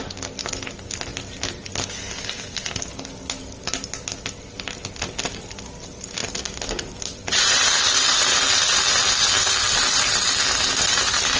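A spoon scraping and clicking against bread as tomato sauce is spread, over a faint sizzle. About seven and a half seconds in, a loud, steady sizzle of the bread frying in butter in the pan sets in abruptly.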